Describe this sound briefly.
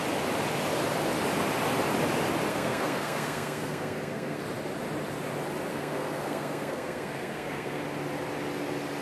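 Ocean surf breaking on a sandy beach.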